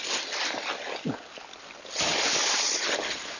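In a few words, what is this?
plastic bag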